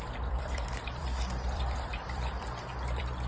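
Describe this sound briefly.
German shepherd lapping water from a plastic paddling pool: steady wet splashing and trickling, with many small irregular clicks.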